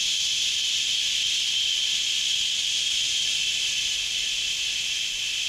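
A long, steady 'shh' exhale: a person breathing out slowly through the mouth with a shushing hiss to empty the lungs, easing off slightly in the second half.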